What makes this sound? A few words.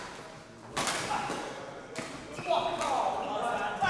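badminton racket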